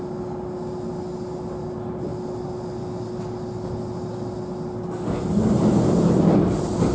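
Steady hum inside a Kintetsu commuter train car, with one held tone. About five seconds in, the car's sliding doors open at a station with a loud rush of air and a rubbing, sliding rumble.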